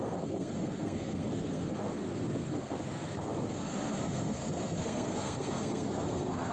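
Rough sea surf breaking and washing up a sandy shore, with strong wind buffeting the microphone. The result is a steady, rumbling noise.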